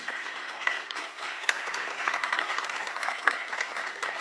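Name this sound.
audience applause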